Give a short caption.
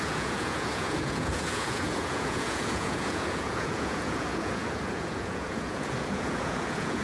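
Wind blowing across the microphone over the wash of choppy sea water.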